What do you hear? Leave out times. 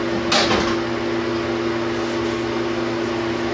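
Objects clattering and knocking as they are handled during bathroom fitting work.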